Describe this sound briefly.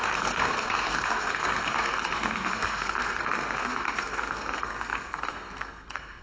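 Audience applauding.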